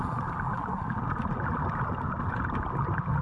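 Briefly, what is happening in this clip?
Underwater sound of scuba breathing through a regulator.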